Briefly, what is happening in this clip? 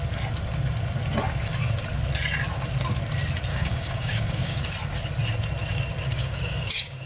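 A long steel ladle stirring and scraping through a masala in a kadhai, with irregular metal scrapes and clinks over the hiss of the bubbling, sizzling masala. A steady low hum runs underneath.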